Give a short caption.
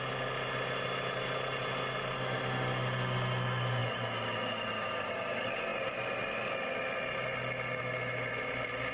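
Triumph Tiger 800's three-cylinder engine running under way, its pitch rising and falling several times with the throttle, over steady wind and tyre noise.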